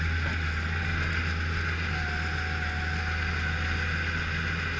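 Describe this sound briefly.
Bobcat skid-steer loader's diesel engine running steadily while pushing snow, heard from inside the cab.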